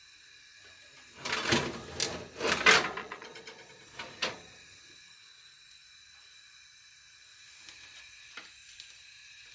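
Metal baking tray sliding over an oven's wire rack, scraping and clattering for about three seconds. A single small click follows near the end.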